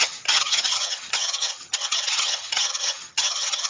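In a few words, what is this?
kitchen item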